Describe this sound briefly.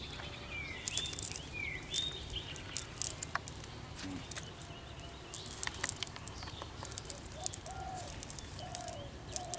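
Rustling and clicking as a fish is picked out of a cast net by hand.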